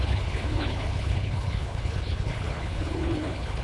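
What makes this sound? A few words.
dove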